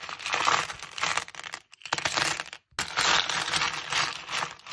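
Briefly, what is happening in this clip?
Small tumbled crystal stones clattering and clinking against each other as a scoop digs through a plastic tub full of them.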